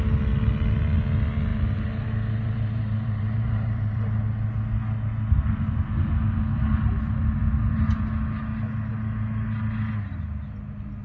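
Saito FG-57T four-stroke twin gasoline engine of a radio-controlled scale model motor glider, running steadily in flight. Its sound becomes quieter and a little lower about ten seconds in.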